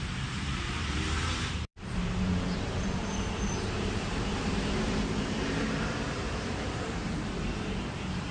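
Steady traffic noise with a low engine hum. The sound cuts out for an instant about one and a half seconds in.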